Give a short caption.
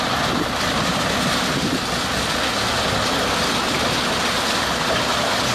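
Heavy diesel construction machinery running steadily.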